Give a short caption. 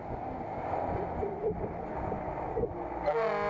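Off-road SUV engine running as it drives up a dirt track.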